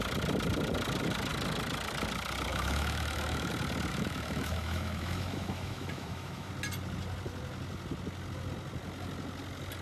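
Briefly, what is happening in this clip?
Long 560 tractor's diesel engine starting.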